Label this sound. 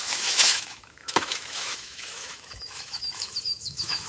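bird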